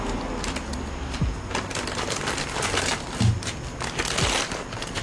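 A pack of soft gel nail tips being handled: light scattered clicks and rustling, with one sharper knock about three and a half seconds in.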